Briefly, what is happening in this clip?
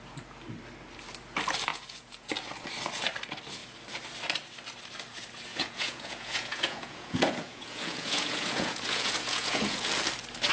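Plastic wrapping and foam packing crinkling and rustling under the hands as items are unpacked from a cardboard box, with scattered short knocks from handling.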